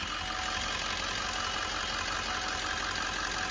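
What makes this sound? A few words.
diesel engine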